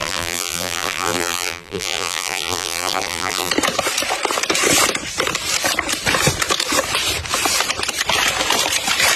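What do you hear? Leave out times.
Close-up crinkling and rustling of plastic packaging as hands handle wrapped sweets, a mailer bag and a zip-lock plastic bag, made of many short crackles.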